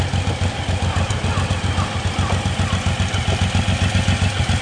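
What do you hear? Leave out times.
Suzuki Boulevard M109R's 1,783 cc V-twin idling steadily.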